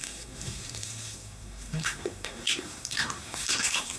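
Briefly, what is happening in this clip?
Close-miked eating: crisp fried hash brown patties crunching between the teeth, with many sharp crackles, and wet chewing of the cheese-topped bites.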